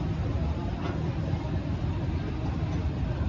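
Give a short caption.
Steady loud rumbling noise with faint voices underneath.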